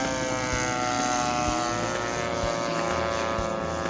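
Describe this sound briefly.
Propeller engine of a scratch-built giant-scale radio-control Curtiss Pusher replica running at high power during its takeoff roll.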